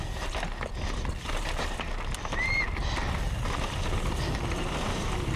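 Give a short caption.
Downhill mountain bike ridden fast over a dirt race track, heard from a camera on the bike: a continuous rush of wind and tyre noise with frequent knocks and rattles from the bike over bumps and roots. A few brief high squeaks stand out now and then.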